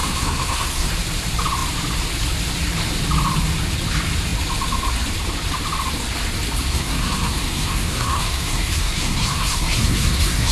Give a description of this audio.
The frogs, Cicadas called, Aircraft, Binaural recordings